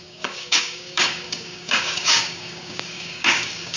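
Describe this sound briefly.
Kitchen knife chopping through smoked calabresa sausage onto a plastic cutting board.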